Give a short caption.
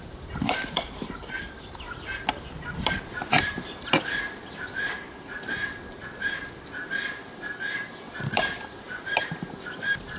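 Kitchen knife slicing peeled raw potatoes on a wooden cutting board: about eight sharp, irregular knocks as the blade meets the board. Birds chirp steadily throughout.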